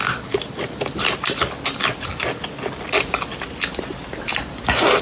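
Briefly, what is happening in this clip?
Close-up eating sounds of a person chewing and biting pieces of Sichuan peppercorn chicken, with irregular wet crunches and a few louder bites.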